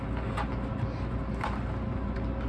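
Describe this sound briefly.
Folding pocket knife cutting through packing tape and a cardboard record mailer, with scattered scrapes and several sharp snaps as the cardboard is slit and handled. A steady low hum runs underneath.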